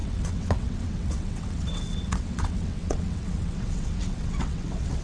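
Scattered light clicks and taps from plastic toy figures and the phone being handled, over a steady low hum, with a short high peep about one and a half seconds in.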